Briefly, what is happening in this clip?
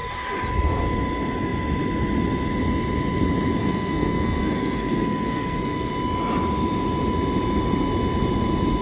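Cordless handheld car vacuum cleaner running in blower mode: a steady high motor whine over a rush of air blown through its nozzle into a wood fire.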